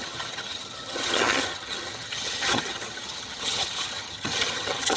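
Rustling of leafy fronds about a second in, then three sharp knocks of a short-handled hoe striking soil and roots as a plant is dug up.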